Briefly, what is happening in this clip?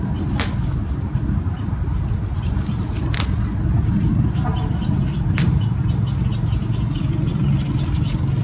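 Chilli stems snapping as the peppers are picked by hand.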